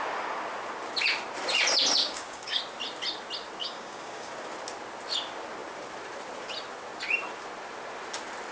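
Barn swallows chirping around their mud nests. A burst of sharp, loud chirps comes about a second in, then a quick run of short notes, then scattered single chirps.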